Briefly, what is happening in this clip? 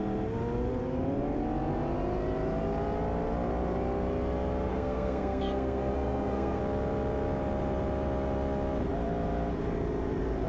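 Yamaha R1M's crossplane inline-four running loud at highway speed, heard from the rider's seat.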